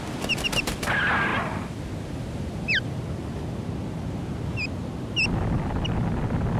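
An osprey calling: short, high chirps in quick runs of three to five, with a single falling whistle about two and a half seconds in, over a soft rushing background.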